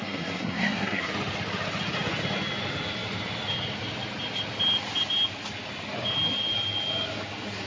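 Steady low engine hum with short high-pitched beeps coming and going.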